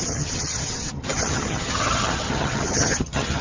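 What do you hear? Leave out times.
Garden hose pistol-grip spray nozzle hissing as it jets water onto a wooden fence, the spray spattering on the boards while cleaner is rinsed off. The spray cuts out briefly a few times.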